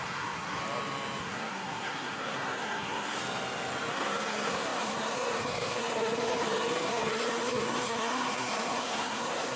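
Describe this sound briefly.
Small engine of a radio-controlled model floatplane droning steadily.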